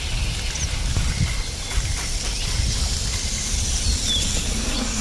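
Open marsh ambience: a steady low rumble on the microphone under a faint hiss, with a few short, faint, high bird chirps that drop in pitch, one near the start, one in the middle and one near the end.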